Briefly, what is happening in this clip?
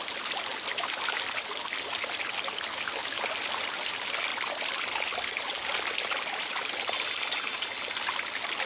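Steady running, trickling water.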